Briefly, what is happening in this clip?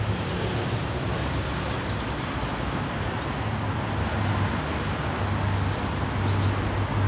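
Steady city road traffic noise, a continuous low rumble and hiss.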